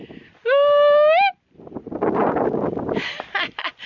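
A woman's high, held whoop of just under a second that rises in pitch at the end, followed by laughter.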